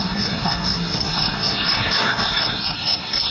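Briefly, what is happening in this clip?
Frogs and insects calling at a waterhole.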